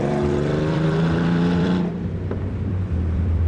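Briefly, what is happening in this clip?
Car engine and road noise heard from inside the cabin while driving.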